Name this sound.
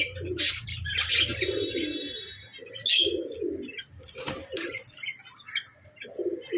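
dove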